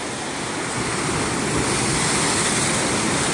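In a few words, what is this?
ocean waves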